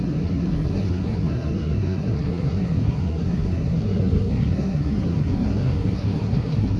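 Steady low rumble of an Airbus A380-800 passenger cabin in flight: engine and airflow noise heard from inside the cabin, with a faint steady whine above it.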